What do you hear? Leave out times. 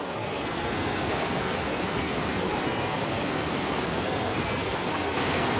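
Steady rush of flowing river water.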